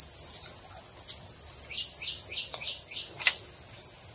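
Steady high-pitched drone of insects, with a quick run of about six short chirps around two seconds in. A sharp click comes a little after them and is the loudest sound, with a fainter click near the end.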